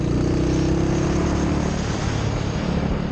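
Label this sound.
motorcycle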